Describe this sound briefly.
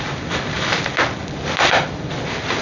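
Bubble wrap being trodden on in Birkenstock clogs: sharp, irregular pops of bursting bubbles over the crinkle of the plastic sheet.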